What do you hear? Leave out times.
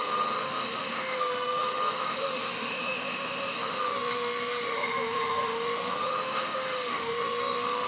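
Electric meat grinder running under load, grinding pork: a steady motor whine whose pitch wavers slightly as the meat is pushed through the feed tube with the plunger.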